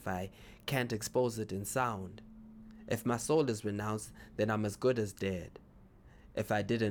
The Book Cafe, Harare, Zimbabwe - Upmost, “Lost for Words…”
Ngonidzashe Tapiwa aka Upmost performs “Lost for Words…”
some were broadcast in Petronella’s “Soul Tuesday” Joy FM Lusaka on 5 Dec 2012:
18 October 2012, 18:02